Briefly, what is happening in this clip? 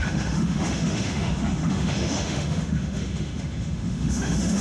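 Freight wagons rolling past close by: a steady rumble and rattle of steel wheels on the rails.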